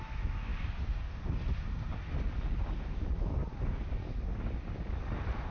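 John Deere 7R 330 tractor running while pulling a Köckerling Quadro cultivator, with heavy wind buffeting on the microphone.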